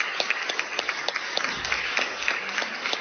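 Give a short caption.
Audience applauding, with one clapper close by standing out as sharp, regular claps.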